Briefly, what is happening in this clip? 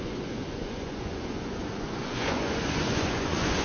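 Small surf breaking and washing up the sand at the water's edge, with wind on the microphone.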